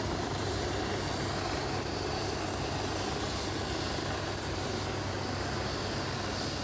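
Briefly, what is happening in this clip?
AgustaWestland AW109 twin-turbine helicopters running: one turning its rotor on the pad while another climbs away overhead. The rotor and turbine noise is loud and steady, with a thin high whine over it.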